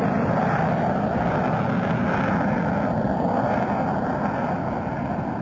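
Myasishchev M-55 reconnaissance jet flying past, its twin turbofan engines giving a steady, loud rushing roar that eases off slightly near the end.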